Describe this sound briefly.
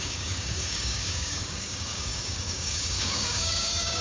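Freight train of Habbiins sliding-wall covered wagons rolling past with a steady low rumble and hiss.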